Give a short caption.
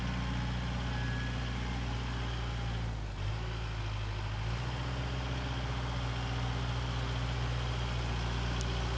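A heavy engine running steadily at a constant speed.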